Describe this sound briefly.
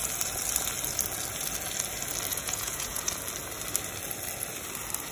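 Onion, green bell pepper and tomato sizzling in melted margarine in a frying pan. The sizzle grows gradually quieter as the beaten egg goes in over the vegetables.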